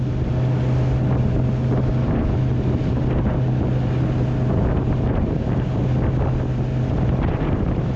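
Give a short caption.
Small motorboat's engine running at a steady speed under way, with wind buffeting the microphone and the rush and splash of spray and water.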